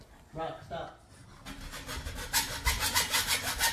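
Hand saw cutting through a bar of a metal pet gate, in fast, even back-and-forth rasping strokes that start about two seconds in and grow louder.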